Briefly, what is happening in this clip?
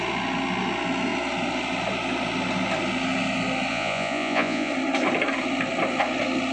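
Sany SY55C mini excavator's diesel engine running steadily under working load as the machine digs.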